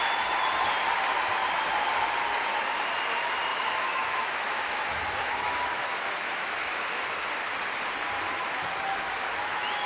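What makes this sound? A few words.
audience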